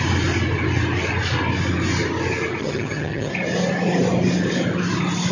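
CNC laser cutting machine cutting steel sheet: a steady hiss over a low machine hum, with a steady deeper tone joining about three and a half seconds in.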